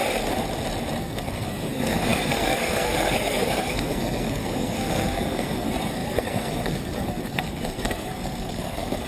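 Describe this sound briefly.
Wind buffeting the action camera's microphone, with the hiss of runners sliding over packed snow, during a fast downhill ride.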